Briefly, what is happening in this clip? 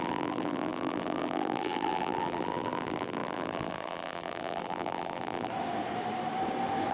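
JR 209 series electric train pulling away from the platform: its inverter-driven traction motors whine in several tones that rise in pitch step by step as it accelerates.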